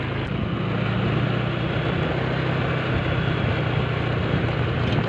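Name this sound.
scooter engine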